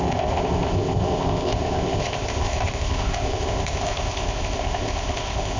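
Bicycle riding along a dirt trail: a steady rumble of tyres and air, with scattered clicks and rattles from the bike.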